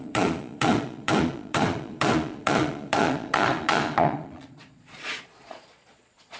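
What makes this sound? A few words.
hammer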